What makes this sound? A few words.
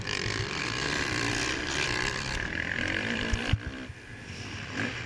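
dirt bike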